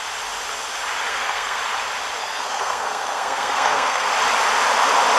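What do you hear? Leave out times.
Waves breaking and washing up a sandy shore.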